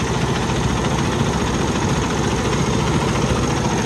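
Cummins X15 diesel truck engine idling steadily, heard close up in the open engine bay.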